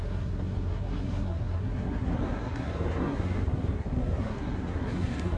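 Dinghy outboard motor running steadily, with water washing against the boat and wind on the microphone.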